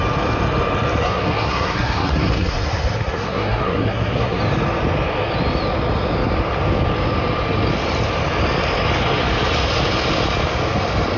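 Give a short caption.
De Havilland DHC-3 Otter floatplane's turbine engine and propeller running at steady taxi power on the water.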